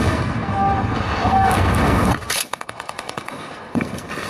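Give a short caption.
Bipod-mounted German WWII-style machine gun firing short rapid bursts.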